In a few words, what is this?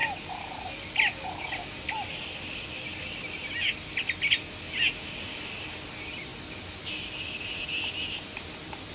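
birds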